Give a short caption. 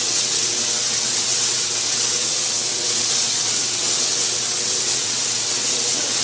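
Tesla coil firing: its spark discharges give a steady, loud buzzing hiss, with a low hum under it, as arcs strike out from the top terminal.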